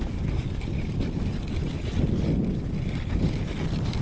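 Dog sled running on a hard-packed snow trail: a steady rumble of the runners sliding over the snow, with wind buffeting the microphone.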